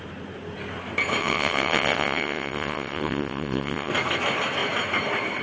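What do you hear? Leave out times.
Tata TL340 wheel loader's diesel engine working under load.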